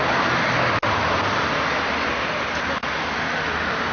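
Steady background noise with a faint low hum, cut by two brief dropouts in the sound.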